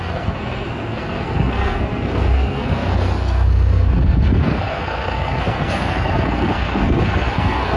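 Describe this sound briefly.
Semi truck diesel engines idling and pulling away one after another, the engine note stepping up as each truck accelerates.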